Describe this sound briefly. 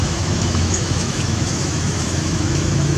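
Steady low rumble of background noise, like distant road traffic.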